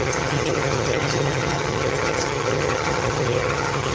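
A steady machine-like hum and hiss with a faint steady tone through it, and a few light clicks.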